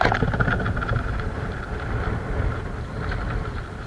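Wind buffeting the microphone with a steady low rumble, and a single sharp knock about a quarter second in.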